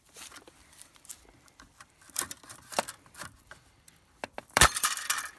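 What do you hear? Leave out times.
Tin snips cutting the steel banding strap on a bundle of metal roofing panels.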